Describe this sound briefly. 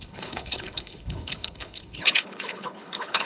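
Irregular clicks, taps and rustling from the camera being handled close up.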